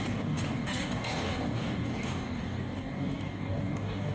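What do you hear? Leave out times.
Burning straw bales crackling and popping over the steady low running of a diesel engine, most likely the farm loader.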